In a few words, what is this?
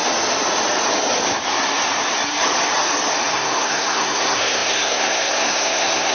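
hair dryer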